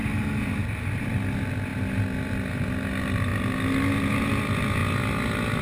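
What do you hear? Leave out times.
Enduro motorcycle engine running under way on a gravel track, its revs rising and falling with the throttle several times.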